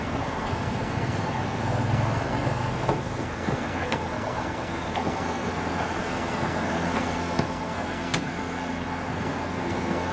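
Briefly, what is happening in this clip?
Busy street background: running vehicle engines and traffic mixed with people's voices, steady throughout.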